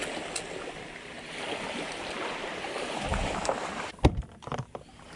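Water splashing and sloshing, with one sharp knock about three-quarters of the way through and a few lighter knocks right after it.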